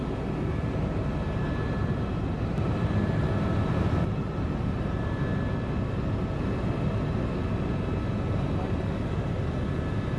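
Sightseeing helicopter in flight, heard from inside the cabin: a steady, loud low rumble from the engine and rotor, with a few faint steady high tones running through it.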